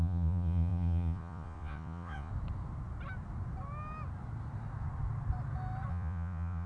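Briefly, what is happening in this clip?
Canada geese honking in flight: many short, rising honks scattered through, over a low steady rumble.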